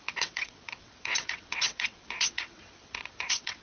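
A small fine-mist spray bottle pumped in a series of quick spritzes, about a dozen, many in pairs, wetting Brusho crystal powder on card so the colours dissolve and spread.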